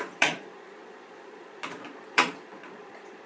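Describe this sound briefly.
A baby splashing bath water with her hands in a plastic infant tub: irregular slaps and splashes, sometimes several in quick succession.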